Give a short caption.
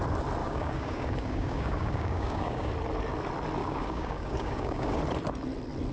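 Fat bike riding rocky desert singletrack: its 4.8-inch Maxxis Colossus tyres rolling over gravel and stones make a steady rolling rumble, mixed with wind buffeting the camera microphone.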